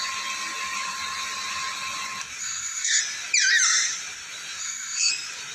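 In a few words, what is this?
parrot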